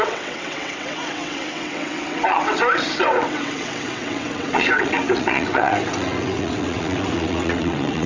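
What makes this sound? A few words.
race car engine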